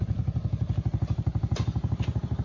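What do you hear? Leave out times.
Small motorcycle engine running steadily at low revs with a fine, even pulse.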